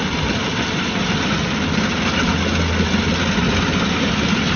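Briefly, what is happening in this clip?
Kubota combine harvester's diesel engine running steadily.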